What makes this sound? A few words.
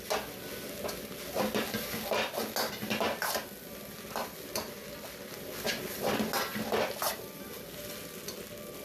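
wok ladle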